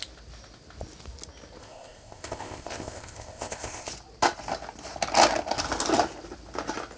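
Rustling, crinkling handling noise with scattered clicks. It builds a couple of seconds in, is loudest around the middle, and dies away near the end.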